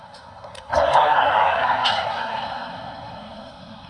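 A car driving past: a rush of road noise that comes in suddenly about a second in and fades away over the next few seconds, with a low steady hum underneath.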